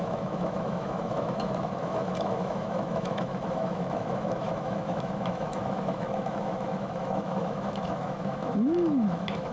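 Eating at a hot pot table: small scattered clicks of chopsticks and mouth sounds over a steady low hum. About eight and a half seconds in comes a short hummed 'mm' that rises and falls.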